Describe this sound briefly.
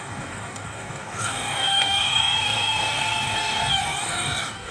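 Radio-controlled logging truck's small electric motor whining, its pitch gliding up and down.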